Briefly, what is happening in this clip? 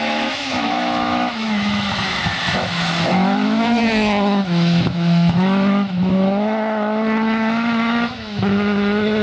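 Ford Escort Mk1 rally car's engine revving hard on a gravel stage, its pitch climbing and dropping with each gear change and lift. It is loudest as the car comes closest.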